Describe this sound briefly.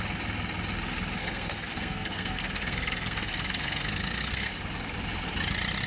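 Diesel engines of Swaraj farm tractors running steadily, with no revving.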